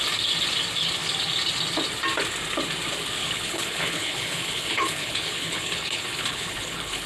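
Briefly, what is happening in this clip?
Sliced onions sizzling in hot oil in an aluminium pressure cooker, stirred with a wooden spoon that knocks against the pot now and then.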